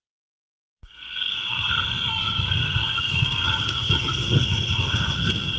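Silence for about a second, then swamp ambience fades up: a steady high-pitched insect drone with warbling wildlife calls beneath it and a low rumble.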